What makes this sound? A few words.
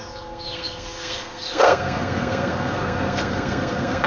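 litter box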